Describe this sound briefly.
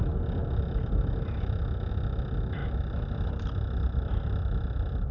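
Car engine and road rumble heard from inside the cabin while driving slowly down a street. The rumble is steady.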